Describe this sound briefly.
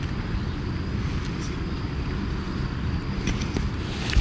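Steady low outdoor rumble with a few light clicks and knocks.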